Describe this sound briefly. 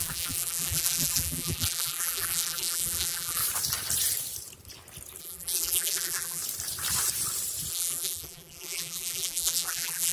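A water jet spraying onto a soaked, soapy rug and floor, rinsing away suds and dirty water.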